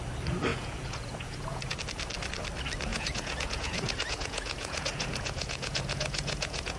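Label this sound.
animal call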